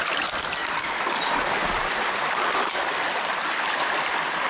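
Shallow river water running steadily over stones, with one sharp click about three seconds in.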